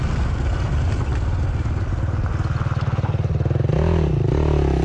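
Enduro dirt bike engine running hard under a steady rush of wind and trail noise. About four seconds in it revs up and down in a few clear sweeps as the bike throws up dust on the climb.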